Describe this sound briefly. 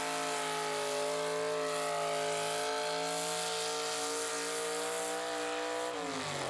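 Pro stock mini pulling truck's engine at full throttle hauling a sled.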